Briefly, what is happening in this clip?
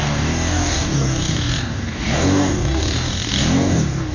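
Kawasaki Brute Force 750 V-twin ATV engine, heard close up from the quad's own rack, revving up and down again and again as it is ridden over a bumpy sand trail.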